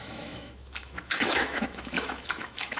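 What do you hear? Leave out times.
Close-miked wet chewing and mouth smacking of braised pork large intestine and rice, with frequent short clicks and slurps and brief pauses between bites.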